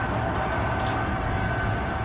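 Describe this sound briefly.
Container freight train hauled by an electric locomotive rolling slowly past at a distance.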